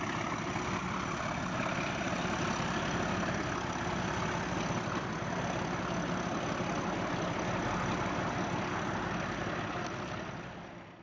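Colas Rail Class 37 diesel locomotive 37099 pulling away on a test train: its English Electric V12 diesel engine runs loud and steady, with a thin high whistle over the engine note. It fades near the end and then cuts off suddenly.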